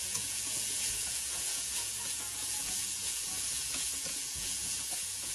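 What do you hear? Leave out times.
Shredded chicken sizzling in oil in a stainless steel pan while it is stirred and tossed with wooden chopsticks: a steady frying hiss with light stirring noises as the chicken browns.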